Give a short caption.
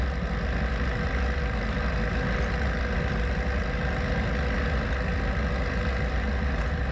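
Harley-Davidson Road Glide's V-twin engine running steadily at highway cruising speed, mixed with wind and tyre noise on the pavement.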